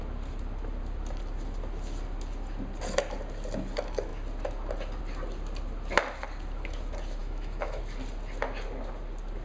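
Cavalier King Charles spaniel puppies playing on a wooden floor: scattered clicks and knocks, one sharper knock about six seconds in, over a steady low hum.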